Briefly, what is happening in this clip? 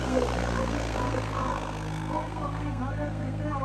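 John Deere 5310 tractor's three-cylinder diesel engine running hard under heavy load as it drags a disc harrow, a steady low drone, with a crowd's voices and shouts over it.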